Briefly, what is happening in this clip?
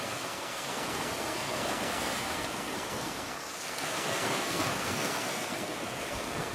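Small waves breaking and washing up a sand beach.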